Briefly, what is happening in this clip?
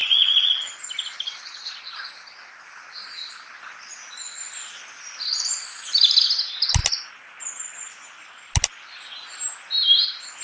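Small birds chirping and twittering continuously over a faint steady hiss.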